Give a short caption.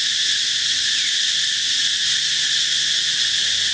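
Steady, high-pitched insect chorus that does not change, with a few faint short chirps over it.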